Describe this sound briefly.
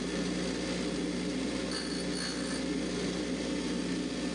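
Bench grinder motor running steadily. Several short spells of high-pitched grinding come and go as a stock GM fuel injector's pintle cap is pressed against the wheel to grind through its friction weld.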